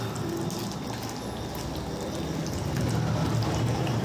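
Thick chicken curry gravy simmering in a non-stick kadai while a spatula stirs it: faint bubbling and stirring, a little louder about three seconds in.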